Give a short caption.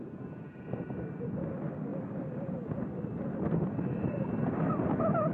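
Twin K&B .61 two-stroke glow engines of a large RC C-27 model running at full throttle for the takeoff.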